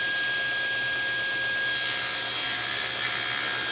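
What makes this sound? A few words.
table saw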